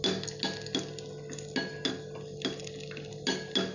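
A metal spoon stirring cashews in hot ghee in a small iron kadai: a dozen or so irregular sharp clinks and scrapes of the spoon against the pan, each with a short metallic ring.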